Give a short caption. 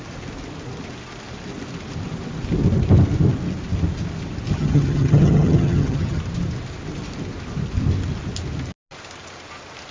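Steady heavy rain with two long rolls of thunder.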